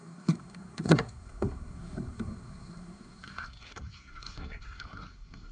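Five or so hollow knocks and bumps against a plastic sit-on-top kayak, the loudest about a second in. After that come softer scattered ticks and rustling.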